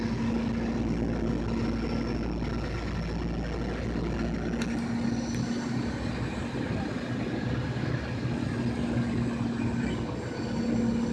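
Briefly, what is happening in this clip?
Steady cabin noise of a jet airliner on final approach, heard from a window seat: a constant rush of air and engine noise with a low hum that comes and goes and a faint high whine drifting slightly in pitch.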